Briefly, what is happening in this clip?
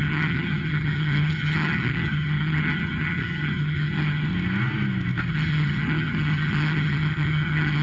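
Motorized snow sled's engine running hard in deep powder.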